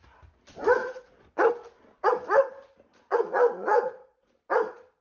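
Chocolate Labrador retriever barking excitedly at its owner's return: a string of loud barks coming singly and in quick runs of two or three, about eight in all.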